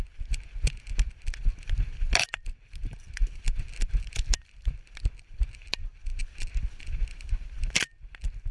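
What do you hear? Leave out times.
Rumbling handling noise from a GoPro in a dog's back-harness mount as a Labrador retriever moves, broken by many irregular sharp knocks and clicks from the camera and mount jostling.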